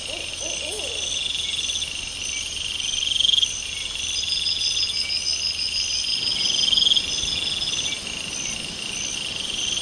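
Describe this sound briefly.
Night insect chorus of crickets chirping in steady, evenly spaced pulses.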